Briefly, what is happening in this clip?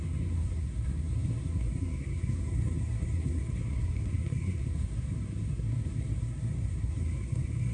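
Harley-Davidson touring motorcycle's V-twin engine running steadily at cruising speed, with heavy wind rumble.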